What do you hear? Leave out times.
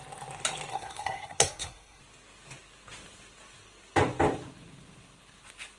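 Hot tea trickling faintly through a metal tea strainer into a steel mug.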